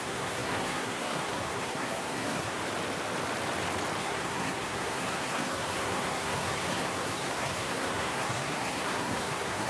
Mindo Forest Reserve, Équateur - Rio Mindo
the sounds of the river
Ecuador, 24 December 2014